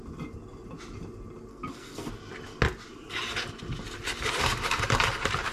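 Kitchen handling sounds as fish fingers are laid out, three of each: a sharp knock about two and a half seconds in, then a rustling hiss that grows louder toward the end.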